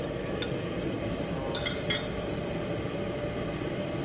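A metal spoon clinking and scraping against a small ceramic bowl as its contents are knocked out into a wok: a few light clicks, then a quick cluster of clinks about two seconds in. Underneath is a steady low rumble from the commercial kitchen's stove.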